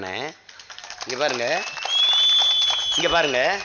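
A man speaking loudly in Tamil through a microphone and public-address system, in short bursts, with a steady high-pitched ringing tone for about a second midway through.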